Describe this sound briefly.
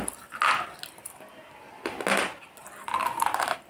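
Slate pencil being chewed with the mouth closed.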